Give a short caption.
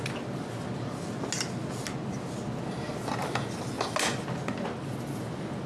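Handling noise from a telescoping boom pole: a few light clicks.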